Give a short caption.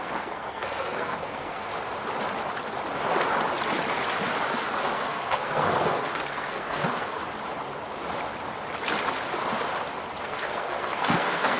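Small waves of the Baltic Sea lapping against boulders and sand at the shoreline.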